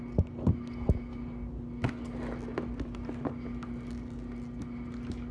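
Handling noise of slime being kneaded in a plastic tray close to the microphone: three sharp knocks about half a second in, then scattered lighter taps and clicks, over a steady low hum.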